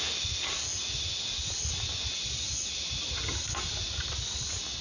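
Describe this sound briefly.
Insect chorus.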